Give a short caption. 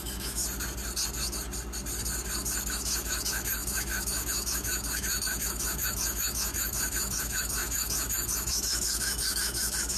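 Bark River Bravo EDC's 154CM steel blade being stroked back and forth across a whetstone.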